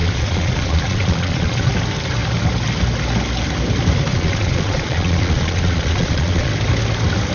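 Water at a garden pond's stone spillway, running and trickling steadily.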